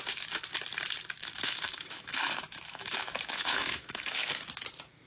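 Foil wrapper of a baseball card pack being torn open and crinkled by hand, a dense irregular crackle that stops near the end.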